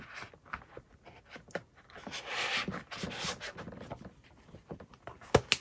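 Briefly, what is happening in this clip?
Soft rustling and handling of a leather planner cover and the paper notebook inside it, with pages and cover sliding.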